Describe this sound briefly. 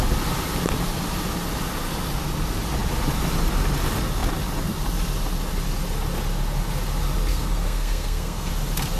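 Car engine and road noise heard from inside the cabin while driving slowly through town streets.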